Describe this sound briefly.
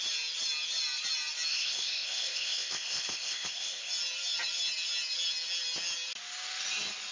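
Electric angle grinder with an abrasive disc grinding a steel cleaver blank cut from a tractor plough disc: a continuous harsh grinding hiss over a steady motor whine that wavers slightly as the disc works the steel.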